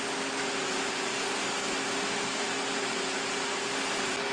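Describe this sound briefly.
Circular knitting machines running.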